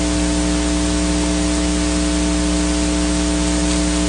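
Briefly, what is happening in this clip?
Steady electrical hum with hiss: the microphone line's noise floor, with no other sound.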